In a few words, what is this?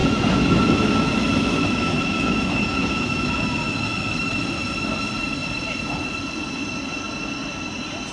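train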